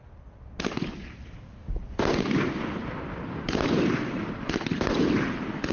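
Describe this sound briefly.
Sinister 33-shot consumer firework cake firing its tubes in turn: sharp bangs of shots going off, with crackle and fizz from the bursting stars between them.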